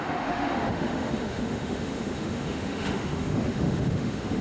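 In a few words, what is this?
train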